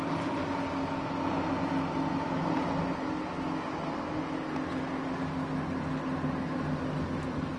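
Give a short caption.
Bluefin Boats Inferno 33 powerboat running at high speed, a steady engine drone over the rush of water.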